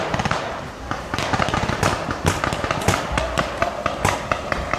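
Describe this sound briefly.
Several paintball markers firing.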